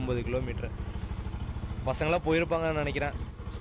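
Bajaj Pulsar NS200's single-cylinder engine idling steadily, with a man talking over it twice.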